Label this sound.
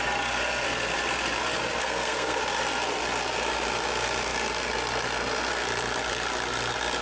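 tempering machine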